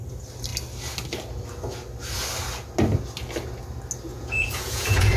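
Peeled boiled eggs being set into a pot of soy sauce by hand: soft knocks and handling noise, a knock about two and a half seconds in and the loudest thud near the end. A few short high beeps sound near the end.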